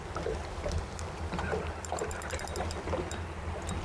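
Water lapping against a small aluminium boat over a low steady rumble, with a short run of faint rapid clicks about two seconds in.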